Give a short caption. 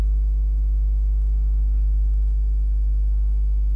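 Steady, loud low electrical hum with a stack of higher steady tones above it: mains hum picked up in the microphone's recording chain.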